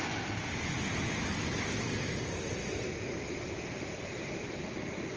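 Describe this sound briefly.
Waterfall rushing through a narrow rock canyon, a loud, steady roar, with wind rumbling on the microphone.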